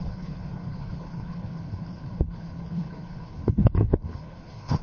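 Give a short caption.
Vehicle engine and road noise as recorded by a dashboard camera, a steady low hum.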